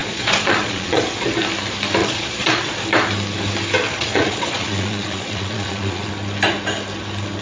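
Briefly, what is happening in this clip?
Small onions sizzling in hot oil in a stainless steel pot while a spatula stirs them, clicking and scraping against the metal.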